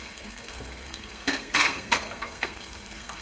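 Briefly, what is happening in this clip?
Ceramic plates clinking and knocking as they are set down on a wooden table, a quick run of light knocks.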